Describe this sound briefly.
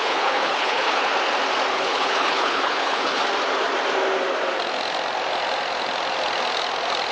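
Vintage Massey-Harris farm tractor engine running steadily while pulling a seed drill through tilled soil.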